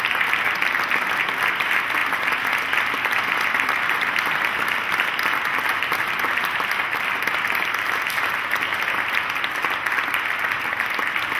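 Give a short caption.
Audience applauding: steady, sustained clapping from a large crowd.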